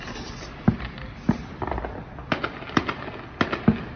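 Fireworks going off: an uneven string of sharp bangs and pops, the loudest about a second in and again near the end.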